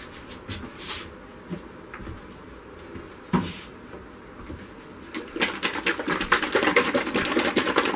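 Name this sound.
paint bottle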